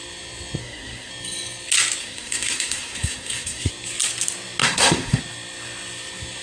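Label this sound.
spoon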